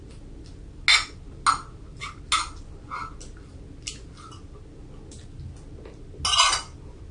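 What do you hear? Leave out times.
Metal spoon clinking and scraping against a ceramic plate in scattered short taps.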